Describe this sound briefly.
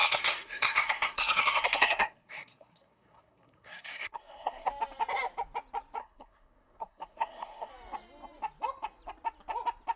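A run of animal calls.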